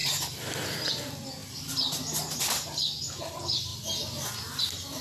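Leaves and twigs of a small sancang bonsai rustling as a hand parts and handles its branches, with one sharp click a little before the middle. A bird chirps over and over in the background.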